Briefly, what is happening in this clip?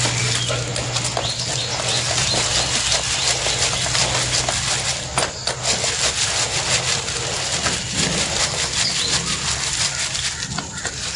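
Gloved hands handling and rubbing a dismantled car AC compressor: cloth-on-metal rustling with many small clicks and taps, over a steady low hum.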